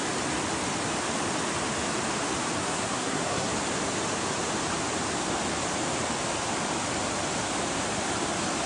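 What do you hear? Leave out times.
Steady rush of river water pouring over a low weir, an even unbroken noise.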